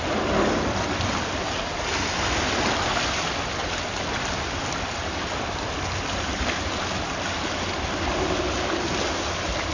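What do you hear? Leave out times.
Wind buffeting the microphone over washing water and a steady low rumble.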